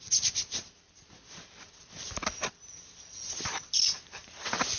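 A dog whining faintly to be let outside, with short scuffing and rubbing noises. The loudest noise is a brief hiss about four seconds in.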